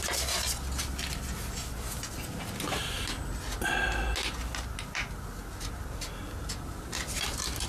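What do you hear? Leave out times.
Curved scissors cutting through thin plastic moulding: scattered sharp snips and clicks at irregular intervals.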